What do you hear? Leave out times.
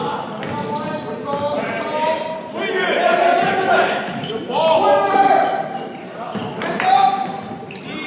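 Basketball dribbled and bouncing on a hardwood gym court during live play, with voices in the background, echoing in a large hall.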